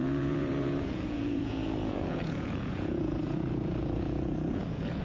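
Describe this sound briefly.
Yamaha YFZ450R quad's single-cylinder four-stroke engine being ridden hard, revving up and dropping back over and over, its pitch rising and falling with the throttle.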